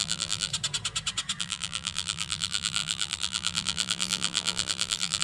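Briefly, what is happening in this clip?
Oriental dollarbird (tengkek buto) giving its harsh, rapid chattering call as one long unbroken rattle of fast, evenly spaced notes.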